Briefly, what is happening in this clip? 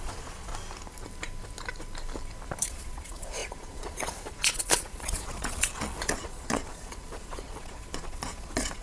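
A person chewing mouthfuls of rice and meat eaten by hand, with many small, irregular wet clicks and smacks of the mouth.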